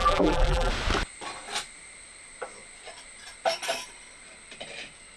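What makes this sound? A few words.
clinks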